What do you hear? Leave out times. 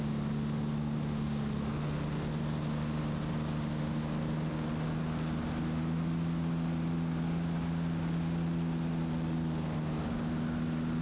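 RC airplane's motor and propeller running steadily in flight, heard close up from the plane itself over a rush of wind.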